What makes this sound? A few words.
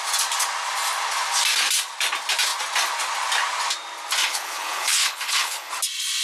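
welding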